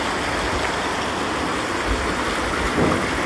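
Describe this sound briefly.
Shallow stream rushing and trickling steadily over stones.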